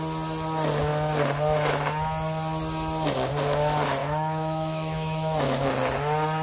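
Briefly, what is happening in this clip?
Battery-powered string trimmer running.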